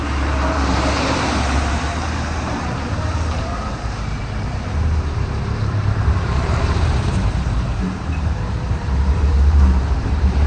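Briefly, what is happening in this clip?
Traffic on a wet road: cars and motorcycles pass one after another, their tyres hissing on the wet asphalt, over a low rumble that swells and fades several times.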